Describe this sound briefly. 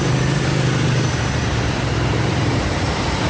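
City street traffic.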